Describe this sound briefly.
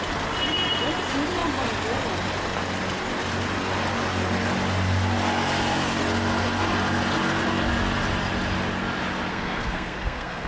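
City street traffic noise, with a motor vehicle passing close by.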